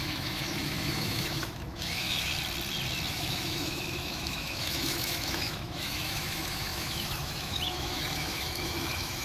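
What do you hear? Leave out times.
A small toy RC car's wheels churning and splashing through shallow water, a steady watery trickling and sloshing.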